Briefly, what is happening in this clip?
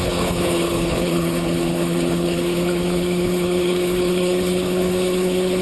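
Kawasaki ZX-6R inline-four engine running under way at steady revs.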